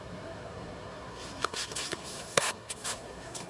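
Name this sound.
tennis racket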